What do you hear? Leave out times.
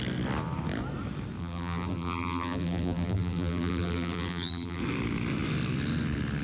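Several motocross bikes racing on the dirt track, their engines overlapping in a steady drone.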